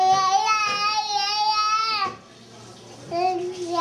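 Baby of about one year squealing in delight: one long, high-pitched, wavering squeal of about two seconds, then a second, shorter squeal near the end.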